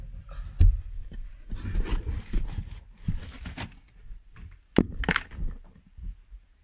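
Footsteps and camera handling noise: irregular low thumps with rustling and crackling, and two sharp snaps about four and a half seconds in.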